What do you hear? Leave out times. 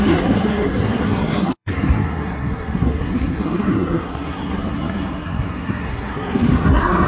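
City transit buses driving past in street traffic.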